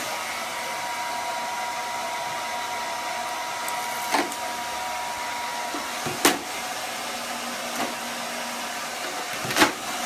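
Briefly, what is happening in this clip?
Handheld hair dryer running steadily, blowing hot air to soften the glue under a vinyl cupboard-door wrap.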